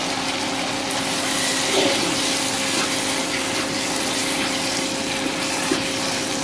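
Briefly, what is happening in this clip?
Tomato gravy sizzling in a nonstick wok as fried chicken pieces are tipped in and stirred with a spatula.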